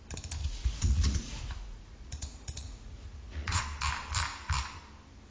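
Scattered clicks of a computer keyboard and mouse, with a short run of keystrokes a little past the middle.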